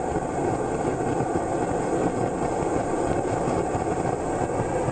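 Steady mechanical drone of an engine or machine running, even and unbroken, with no separate firing beats standing out.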